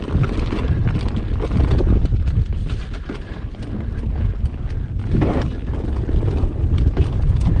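Mountain bike running down a rough dirt trail: wind buffeting the microphone as a steady rumble, with tyres crunching over loose ground and the bike rattling in many short clicks and knocks.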